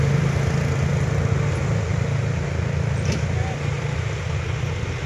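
Road traffic: the steady low drone of truck engines with motorcycles passing, easing off slightly after the first couple of seconds.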